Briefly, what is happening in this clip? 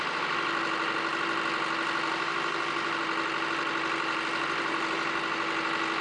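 Backhoe loader engine running steadily while the backhoe digs.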